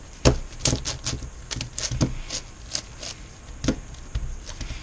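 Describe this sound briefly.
MoYu Meilong 10x10x10 M puzzle cube being turned one-handed during edge pairing.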